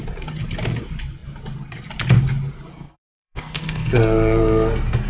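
Computer keyboard and mouse in use: a run of irregular light key clicks, with one louder click about two seconds in.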